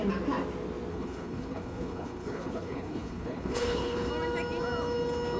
Soundscapes > Urban
Public address system announcing arrival to Atemajac train station in Guadalajara, México.
ambience, field-recording, Guadalajara, train, urban